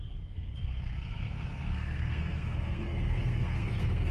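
A motor vehicle's engine running and growing steadily louder as it comes closer.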